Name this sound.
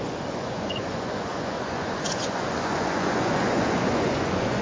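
ocean surf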